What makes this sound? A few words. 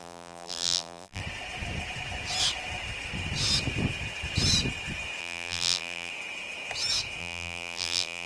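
cockatoo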